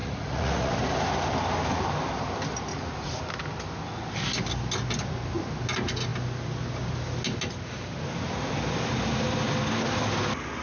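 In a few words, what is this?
vehicle, screwdriver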